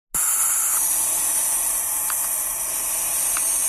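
Barn owl chicks hissing: a steady, high hiss, loudest in the first second.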